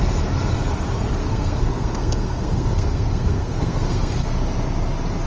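Car engine running with a steady low rumble, heard from inside the cabin as the car rolls slowly forward.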